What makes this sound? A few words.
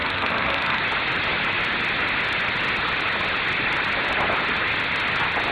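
wind and water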